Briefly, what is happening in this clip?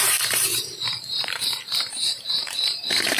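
A knife scraping and digging in soil and dry leaf litter to cut out mushroom buttons.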